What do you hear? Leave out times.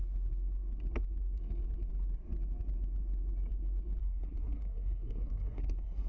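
Steady low rumble of wind and ride vibration picked up by a handlebar-mounted GoPro Hero 3 as a bicycle rolls over pavement. Scattered knocks and rattles come from bumps in the surface.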